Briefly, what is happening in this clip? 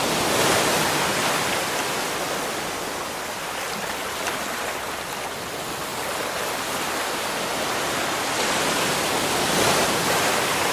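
Ocean surf breaking and washing up a sandy beach.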